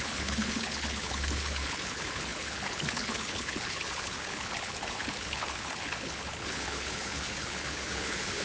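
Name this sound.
water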